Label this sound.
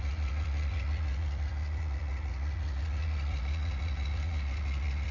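farm machinery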